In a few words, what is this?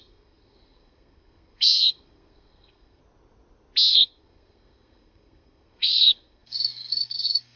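nighthawk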